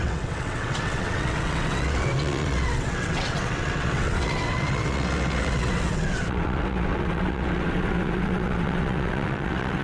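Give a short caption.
Tractor engine running steadily, heard from the tractor.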